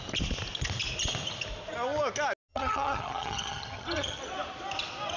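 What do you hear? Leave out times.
Basketball game in a gym: a ball bouncing on the hardwood court and sharp knocks, with indistinct voices echoing through the large hall.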